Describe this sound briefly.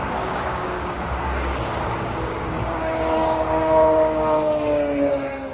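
Highway traffic passing close by: a steady rush of tyre and engine noise from cars and a truck.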